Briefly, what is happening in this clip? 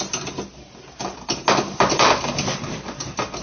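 Hand screwdriver turning a small screw into wood to fix a shelf bracket.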